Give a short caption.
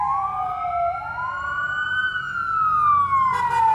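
Police escort sirens wailing, several at once, their slow rising and falling tones overlapping.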